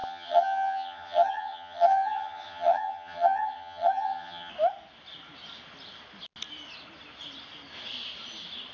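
Gibbon calling: a series of about ten loud, rising whooping hoots, roughly two a second, that stops about four and a half seconds in.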